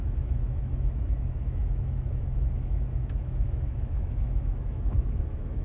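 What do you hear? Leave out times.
Car driving along a gravel road, heard from inside the cabin: a steady low rumble of engine and tyres.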